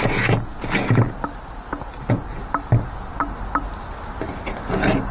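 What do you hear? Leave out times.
Irregular handling noises of a cardboard box, a paper insert and knives being moved and set down on a table: scattered short knocks and rustles over a low steady rumble.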